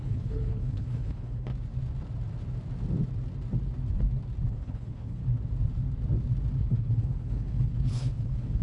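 Steady low road and engine rumble inside a moving car's cabin on a wet road, with a brief hiss about seven and a half seconds in.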